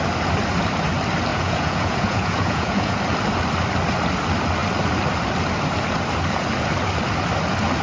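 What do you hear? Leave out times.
Small waterfall and creek tumbling over rocks: a steady rush of running water.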